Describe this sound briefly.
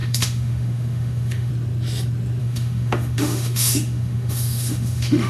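Mussel shells clicking and scraping against each other and the glass bowls as the meat is picked out and eaten, in short irregular rasping scrapes. A steady low hum runs underneath.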